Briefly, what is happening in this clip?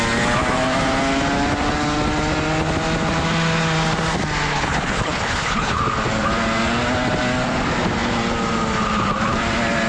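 Rotax two-stroke kart engine running hard, its pitch rising as it accelerates and falling as it slows, again and again without a break.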